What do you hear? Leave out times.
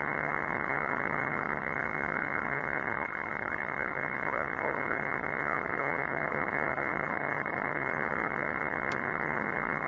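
Weak single-sideband voice of a ham operator on the 160-metre band, received on an SDRplay RSPduo and nearly buried in steady hiss and static.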